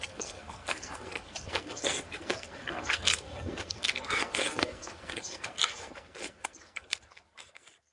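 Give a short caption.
Close-miked chewing and mouth sounds of someone eating mutton curry with rice.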